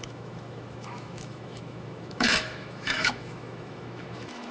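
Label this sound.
ratchet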